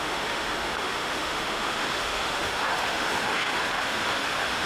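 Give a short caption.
Steady rushing outdoor noise of an approaching thunderstorm, mostly wind, with no thunder.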